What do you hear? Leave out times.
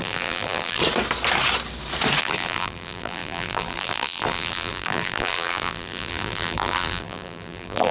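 Packaging being opened by hand: a box cutter slitting packing tape on a cardboard shipping box.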